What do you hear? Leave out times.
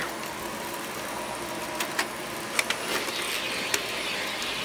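Shark Professional Lift-Away upright vacuum running steadily on carpet.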